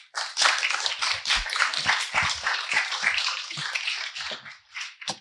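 Audience applauding: many hands clapping together, thinning out to a few last separate claps near the end.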